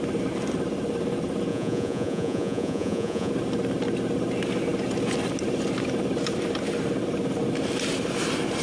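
Vehicle engine idling steadily, with a few faint clicks. The sound cuts off suddenly near the end.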